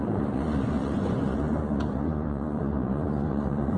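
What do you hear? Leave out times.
Steady engine and road noise of a vehicle driving along a dirt track, heard from inside the cab.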